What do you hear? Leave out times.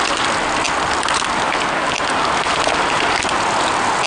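Outdoor roadside ambience.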